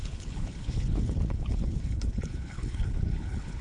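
Wind buffeting the microphone in a steady low rumble, with scattered small clicks from hands working a spinning reel.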